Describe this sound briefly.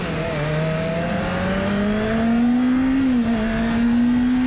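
Kawasaki Ninja ZX-25R's 250 cc inline-four accelerating hard through the gears.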